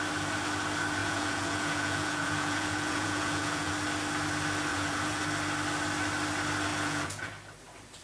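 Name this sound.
washing machine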